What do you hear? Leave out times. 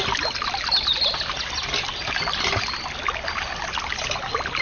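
Water pouring and trickling steadily, with a songbird's rapid trill sounding loudly several times.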